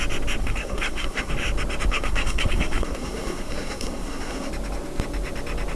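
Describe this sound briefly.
Coloured pencil scratching on paper in quick back-and-forth shading strokes.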